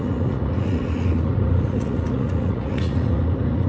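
A steady low hum, with a few faint clicks about halfway through and near the end.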